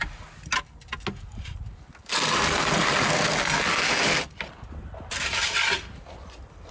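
A few light clicks, then a long scrape of about two seconds and a shorter one about a second later: a metal baking tray and wooden peel being slid across the stone floor of a wood-fired oven.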